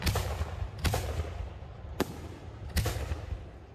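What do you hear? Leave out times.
Aerial fireworks bursting overhead in quick succession.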